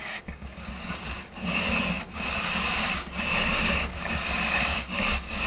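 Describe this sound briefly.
Paint roller on a long pole rolled back and forth across a ceiling.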